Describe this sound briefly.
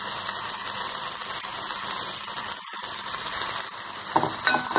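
Chopped onion and tomato sizzling as they fry in a pan, with a steady hiss.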